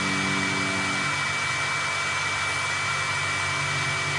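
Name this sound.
milling machine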